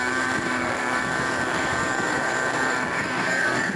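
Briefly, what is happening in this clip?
Radio-controlled model helicopter running: a steady high whine with several close tones, plus wind noise on the microphone.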